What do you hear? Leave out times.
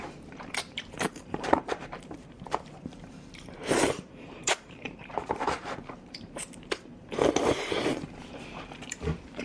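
Eating sounds picked up by a close microphone.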